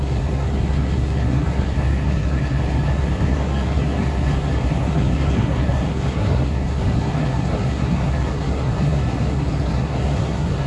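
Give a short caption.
Steady drone of a helicopter's engine and rotor heard from inside the cabin.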